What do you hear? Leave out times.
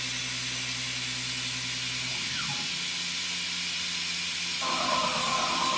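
Tormach CNC mill spindle turning a 3-inch, 30-tooth slitting saw, planned at about 500 RPM and 15 inches a minute, parting off a piece of 6061 aluminum, over a steady hiss from the coolant nozzles and a low machine hum.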